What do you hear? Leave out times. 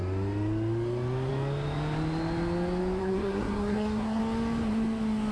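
Kawasaki Ninja 1000's 1043 cc inline-four engine on its stock exhaust, pulling under way.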